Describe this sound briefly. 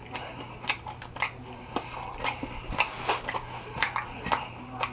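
A person chewing a mouthful of chocolate chip cookie with the mouth close to the microphone.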